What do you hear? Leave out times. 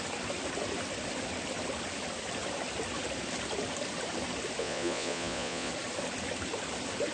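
Mountain valley stream flowing over rocks: a steady, even rush of running water.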